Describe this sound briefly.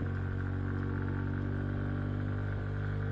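2007 Kymco 250cc scooter's single-cylinder four-stroke engine running under way.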